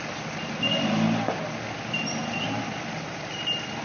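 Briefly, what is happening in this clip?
Four-wheel-drive diesel engine running at low revs as the vehicle crawls over a rutted dirt track.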